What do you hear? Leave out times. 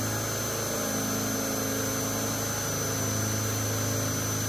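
Power drill running at high speed, boring a large bit through a carbon-fibre roof panel.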